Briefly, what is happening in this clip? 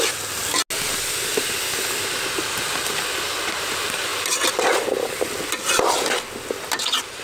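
Vegetables sizzling as they are stir-fried in an aluminium pot, with a metal ladle scraping and knocking against the pot side throughout.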